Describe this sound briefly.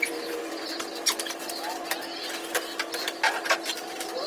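Soft, bendy trim strip being pulled by hand out of an old car's windscreen rubber seal.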